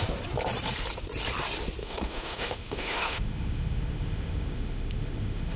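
A hand kneading and squishing tilapia pieces in a wet spice marinade inside a metal pot: wet squelching and rubbing with small clicks for about three and a half seconds, then it stops, leaving only a low steady hum.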